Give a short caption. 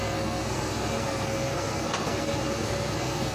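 Hitachi hydraulic excavator's diesel engine running steadily as its boom and arm move.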